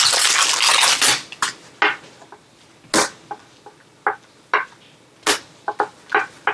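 Foil trading-card pack wrapper crinkling and tearing open for about two seconds, then scattered soft clicks of baseball cards being slid and flicked through a stack.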